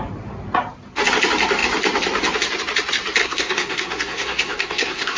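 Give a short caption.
Protein shake being shaken in a plastic shaker bottle with its spring whisk ball taken out.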